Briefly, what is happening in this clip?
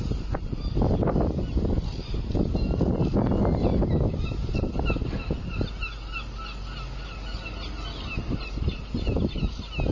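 Outdoor street ambience.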